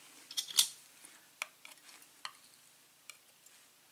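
Light metallic clicks and taps of a disassembled pin tumbler cylinder lock's small parts being handled: a quick cluster about a second in, then single ticks roughly once a second.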